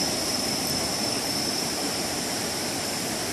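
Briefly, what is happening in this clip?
Steady rushing outdoor noise.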